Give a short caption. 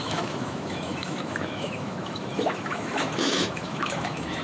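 Water in a plastic kiddie wading pool splashing and sloshing as a pit bull wades through it, in short, irregular splashes.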